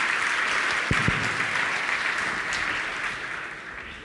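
Audience applauding, fading out toward the end. Two low thumps about a second in.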